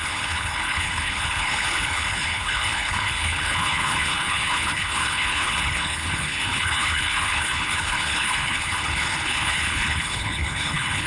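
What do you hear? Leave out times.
Wind rush and road noise of a vehicle travelling at highway speed, a loud, steady rushing.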